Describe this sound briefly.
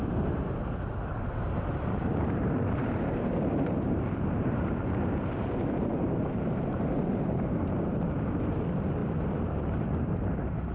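Loud, steady wind rumble and buffeting on a moving camera's microphone.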